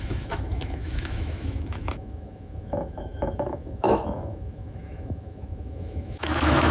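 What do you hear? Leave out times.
A string of small kitchen sounds.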